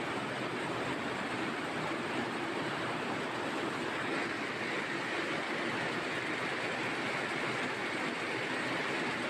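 Yisida water jet looms weaving, a loud, steady machine noise with no let-up.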